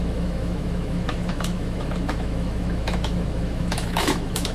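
Thin plastic water bottle crackling in sharp, scattered clicks as it is handled and drunk from, with a louder crinkle about four seconds in. A steady low hum runs underneath.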